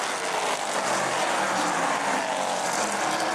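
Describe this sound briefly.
Several super stock race cars' engines running at racing speed, overlapping, with their pitch falling and rising as the cars pass and go through the turns.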